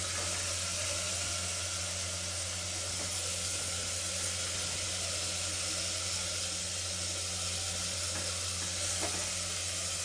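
Hot oil sizzling steadily in a pressure cooker as whole peeled potatoes and halved tomatoes fry in it with whole spices.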